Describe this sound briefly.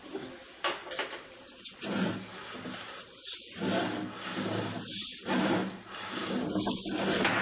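Sewer inspection camera push cable being fed by hand into the drain line.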